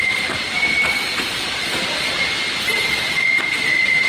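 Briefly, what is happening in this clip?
A steady high-pitched whine that wavers slightly in pitch, with a few soft knocks scattered through it.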